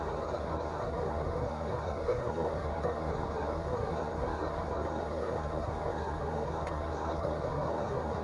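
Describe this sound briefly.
Cessna 208 Caravan's PT6A turboprop engine and propeller running steadily at low power, heard from outside the cabin, as the aircraft rolls out and taxis after landing.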